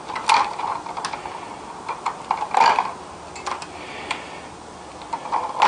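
Hand wire strippers clicking and snipping as insulation is stripped from the ends of copper wires in an electrical box. The sharp clicks are scattered, with the loudest about three seconds in and just before the end.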